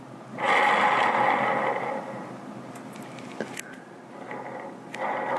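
Broadhead-tipped carbon arrow spun on an arrow spinner: a whirring rush of the shaft turning on the spinner's rollers. It starts abruptly and dies away over about a second and a half, with a second spin near the end. The arrow is spun to check its insert tuning, whether the broadhead tip stays on a marked dot.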